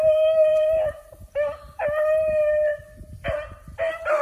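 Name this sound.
beagle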